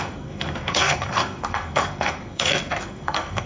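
Stainless steel spoon stirring thick curry gravy in an earthenware pot, clinking and scraping against the clay sides in an irregular run of sharp knocks, several a second.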